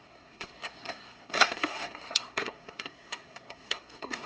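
Hard plastic toy-boat parts being handled and pried at with a small screwdriver: irregular clicks, taps and light scrapes, bunched about one and a half seconds in.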